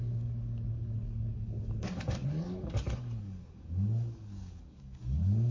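Car engine held at steady high revs for a couple of seconds, then a choppy stutter, then the throttle blipped so the revs climb and fall twice, the sound of the car being pushed into slides on snow.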